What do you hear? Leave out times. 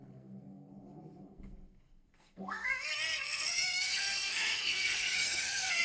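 Domestic cats mating: caterwauling. A short low cry comes first.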